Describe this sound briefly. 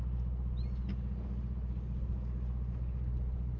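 A charter fishing boat's engine running steadily, a constant low drone.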